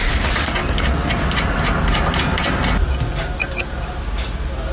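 Light metallic clicks of a ring spanner on the camshaft pulley bolt as the bolt is fitted and turned. The clicks come in a quick irregular run and thin out after about three seconds.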